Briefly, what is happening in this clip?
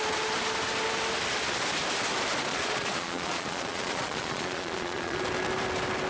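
Sport motorcycle engine at track speed over heavy wind rush.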